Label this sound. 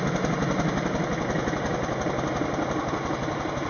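car engine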